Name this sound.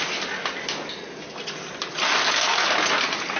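plastic packaging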